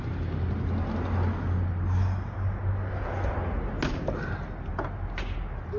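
Fiskars splitting axe striking a log round once, a single loud sharp crack about three and a half seconds in, the blade biting into the wood and lodging without splitting it. Two lighter knocks follow about a second later.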